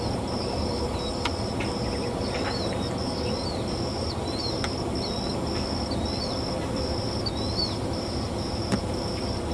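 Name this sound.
cricket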